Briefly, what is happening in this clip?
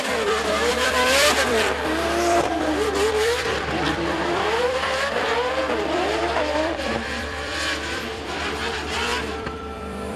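Drift car engine revving up and down over and over in quick swings while the car slides, with tyre squeal.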